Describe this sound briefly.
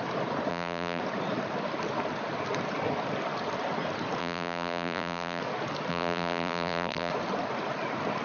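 Wood campfire burning: a steady rushing hiss with a few sharp pops of the burning wood.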